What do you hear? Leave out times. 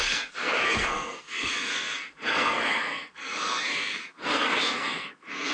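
A hiker breathing hard and evenly from climbing a steep, rocky trail.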